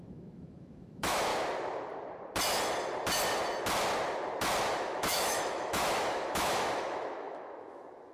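Sig Sauer P365 pistol firing eight shots: one, then after a pause seven more about two-thirds of a second apart, each followed by a long echo. A thin metallic ring of steel targets being hit sounds after several of the shots.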